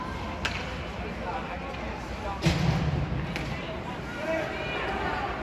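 Ice hockey play heard from the stands: sharp clacks of sticks and puck, the loudest a heavy bang with a low thud about two and a half seconds in, over crowd chatter and distant shouts in the rink.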